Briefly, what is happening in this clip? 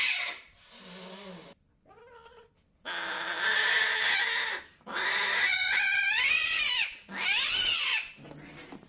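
Longhaired cats caterwauling during mating: a string of long, loud yowls that waver up and down in pitch.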